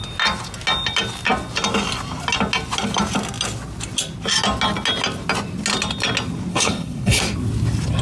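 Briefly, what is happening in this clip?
Irregular metallic clicks and clinks as a steel drum-brake shoe is worked into place on the backing plate by hand and with a flat tool.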